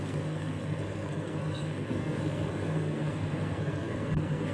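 A steady low hum with an even hiss runs throughout. Under it, a wooden spatula stirs thin ragi milk in a nonstick pan on low flame.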